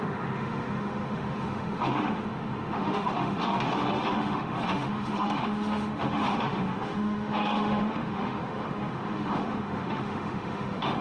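John Deere 450D LC hydraulic excavator at work: the diesel engine runs with a steady drone while the bucket digs into dirt and rubble, giving irregular scrapes and clanks.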